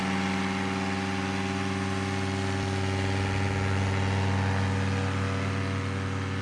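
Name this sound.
paratrike engine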